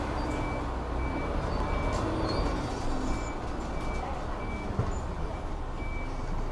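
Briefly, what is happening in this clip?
Bus being driven: steady low engine rumble and road noise.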